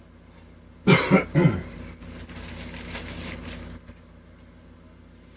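A man coughs once, briefly, about a second in. A fainter hiss follows for about two seconds, over a steady low hum.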